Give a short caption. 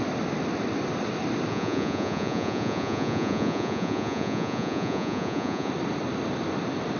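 Steady wash of sea surf on a beach.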